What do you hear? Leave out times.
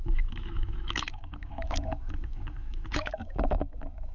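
Low wind and handling rumble on the microphone.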